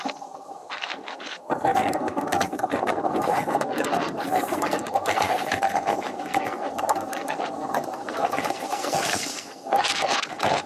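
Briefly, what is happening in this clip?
Wind rushing over an action camera's microphone while riding a road bike, with tyre noise and scattered clicks and rattles from the road surface.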